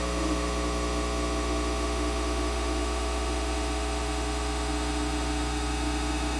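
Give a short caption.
Steady electrical mains hum with a buzzy stack of overtones.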